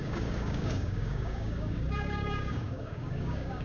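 A vehicle horn sounds once, a short steady honk about two seconds in, over street noise and voices.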